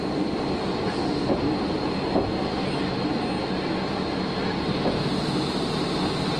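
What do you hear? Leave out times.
Salvagnini P1 panel bender running: a steady mechanical noise with a faint high whine and a few light clicks.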